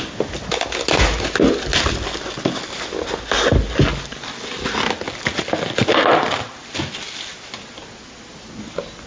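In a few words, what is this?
shrink wrap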